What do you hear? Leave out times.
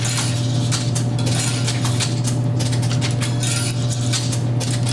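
Dimes fed one after another into a soda vending machine's coin slot, making a rapid run of metallic clicks and clinks as the machine's older three-column Coinco coin changer accepts them and stacks them in its tubes. A steady low hum runs underneath.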